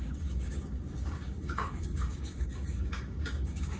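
Hands rolling a rope of bread dough back and forth on a floured board: soft, irregular rubbing and brushing strokes over a faint low hum.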